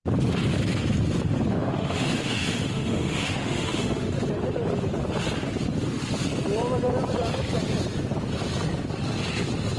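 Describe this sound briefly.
Small motorboat under way on open sea, its engine giving a steady hum, with wind buffeting the microphone and water rushing past.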